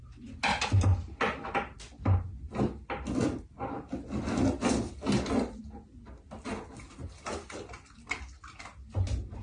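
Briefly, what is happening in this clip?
A husky pulling open a kitchen drawer and rummaging through it: irregular knocks and clatter from the drawer and the things inside, mixed with scuffling.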